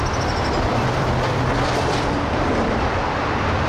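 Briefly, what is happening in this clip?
Road traffic passing over a railroad crossing.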